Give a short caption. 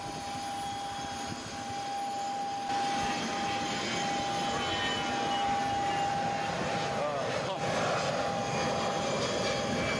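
Jet aircraft engine running, a steady high whine over a rushing noise.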